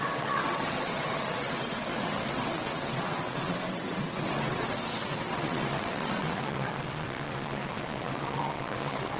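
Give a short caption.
A Bukit Panjang LRT light rail vehicle running through the station with a low, steady hum.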